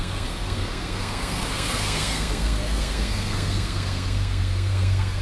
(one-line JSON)
{"title": "Xianfu Rd., Taoyuan Dist., Taoyuan City - In front of the convenience store", "date": "2016-10-12 13:02:00", "description": "In front of the convenience store, Pedestrian footsteps, Woodworking construction sound, Traffic sound", "latitude": "24.99", "longitude": "121.30", "altitude": "111", "timezone": "Asia/Taipei"}